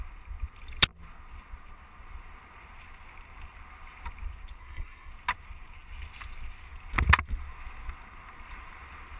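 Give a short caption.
Mountain bike riding fast along a leaf-covered dirt trail: tyres rumbling and wind rushing over the microphone, with a few sharp knocks as the bike jolts over bumps.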